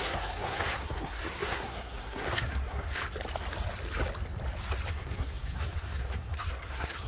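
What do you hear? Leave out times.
Bare feet wading through shallow floodwater, a steady run of splashing steps, over a constant low rumble of wind on the microphone.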